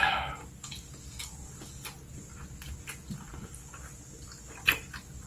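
A person chewing a mouthful of beef tripe and intestine, with faint wet mouth clicks. A short breathy rush comes at the start, and one sharp click about four and a half seconds in.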